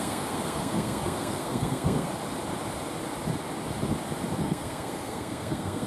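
Surf washing steadily, with wind buffeting the microphone in irregular low gusts.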